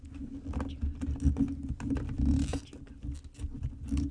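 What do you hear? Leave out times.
Hands handling a trading card and its plastic holder close to the microphone.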